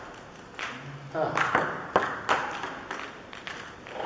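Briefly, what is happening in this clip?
Table tennis ball hit back and forth, quick sharp clicks of the ball on the paddles and bouncing on the table, in rallies broken by short pauses.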